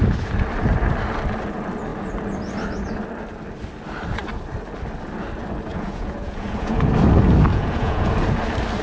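Wind buffeting the microphone over tyres rolling on a dirt singletrack under a Trek Stache 29+ hardtail mountain bike, with small knocks and rattles from the bike over bumps. The rumble swells loudest right at the start and again about seven and a half seconds in.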